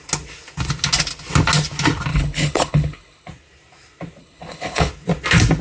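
Hands working the plastic spin basket and the cable ties fitted as its locks inside a portable washing machine's tub: a series of light plastic clicks and knocks, thickest in the first half, with a couple more near the end.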